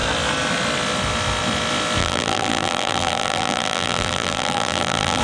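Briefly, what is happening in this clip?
Small motor running steadily with a constant hum and hiss: the air compressor feeding the airbrush as it sprays paint.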